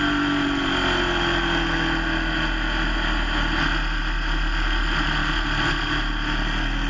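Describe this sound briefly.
Sport motorcycle engine at high revs on a track lap.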